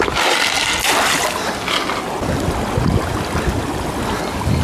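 Dry ice thrown into a swimming pool: two splashes about half a second apart near the start, then faint steady bubbling and gurgling as the dry ice sublimates underwater.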